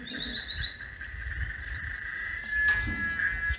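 Several birds chirping and calling, many short rising and falling chirps, over a steady thin high-pitched tone that grows louder about two and a half seconds in.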